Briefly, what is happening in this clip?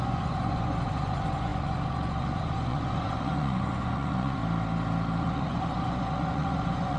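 John Deere 6330 tractor's diesel engine running steadily while its hydraulic boom mower arm is moved.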